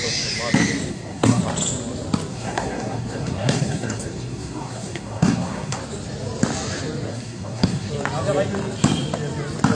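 A volleyball is struck by hand again and again during a rally: about a dozen sharp slaps, irregularly spaced roughly a second apart, over a low crowd murmur.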